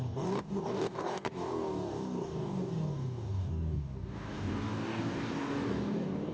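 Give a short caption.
Audi RS7's twin-turbo V8 running steadily.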